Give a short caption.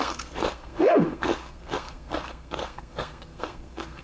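A crunchy potato chip bitten.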